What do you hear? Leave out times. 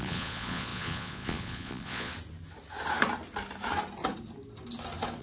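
Scraping and rustling of movement.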